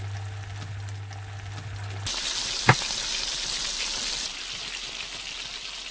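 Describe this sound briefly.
Food frying in a pan on a stove.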